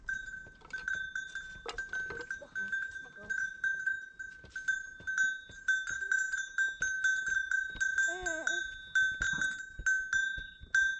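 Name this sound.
bell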